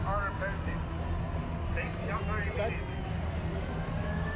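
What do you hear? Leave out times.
Outdoor background: a steady low rumble with faint, distant voices chattering now and then.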